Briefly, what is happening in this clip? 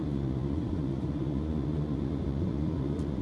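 Steady in-flight cabin drone of a Boeing 737-800, the rumble of its CFM56 turbofans and the airflow over the fuselage heard from a window seat over the wing, with a faint steady whine.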